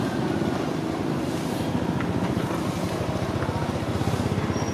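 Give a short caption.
A nearby engine running steadily at idle, a low, even rumble with a fast pulse.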